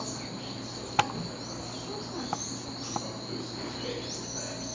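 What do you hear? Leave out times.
Tropical forest ambience.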